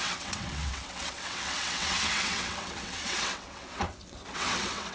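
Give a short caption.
New foam sponges soaked in liquid soap being squeezed by gloved hands in a tub.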